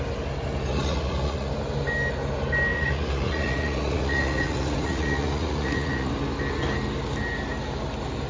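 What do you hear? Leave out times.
Ponsse Elephant King eight-wheel forwarder's diesel engine running steadily as the machine moves and works its crane.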